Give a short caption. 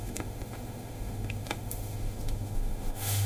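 Light handling sounds of a small circuit board being picked up and turned over on a wooden bench: scattered soft clicks and rubbing.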